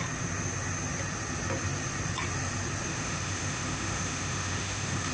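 A few faint, light clicks of a metal spoon against a non-stick pan as solid ghee is spooned in, over a steady low hiss.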